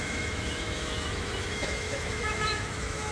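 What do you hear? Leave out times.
Volts 3 HP, 160 bar electric high-pressure washer running steadily, its pump driving a jet of foam out of a foam cannon, with street traffic and occasional horn toots around it.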